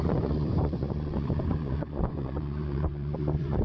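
Wind buffeting the microphone on the open flybridge of a boat under tow, with a steady low hum underneath.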